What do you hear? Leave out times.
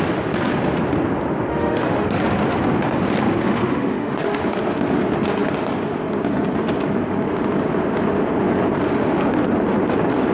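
Dense, unbroken barrage of fireworks and firecrackers, with bangs and crackling overlapping without pause.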